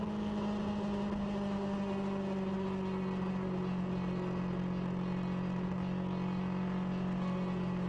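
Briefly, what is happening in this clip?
Kawasaki Versys 650's parallel-twin engine cruising at steady revs on the highway, heard from a camera mounted on the bike, with a steady rush of wind and road noise.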